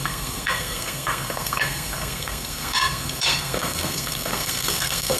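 Sliced onions and green chillies sizzling as they fry in oil in a nonstick kadai. A wooden spatula stirs them, knocking and scraping against the pan several times, with the loudest knocks about two and a half and three seconds in.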